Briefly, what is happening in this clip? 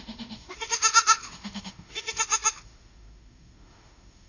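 Goat kid bleating for its mother.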